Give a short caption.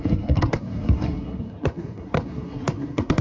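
Aerial fireworks display.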